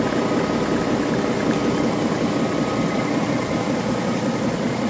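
1916 Simplex six-cylinder engine being turned over without firing by a 3 hp electric motor through belts and pulleys, to run in its new pistons, rings, timing chains and babbitt bearings. The spinning crankshaft and rods make a steady mechanical running clatter with a thin steady whine.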